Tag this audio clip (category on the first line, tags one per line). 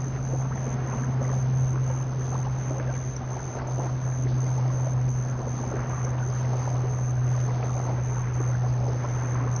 Soundscapes > Nature
lagoon
field-recording
wind
morning
waves